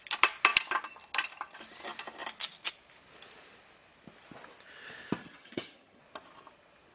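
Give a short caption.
Cast-iron main bearing cap of a Willys L134 engine being worked loose and lifted off the block.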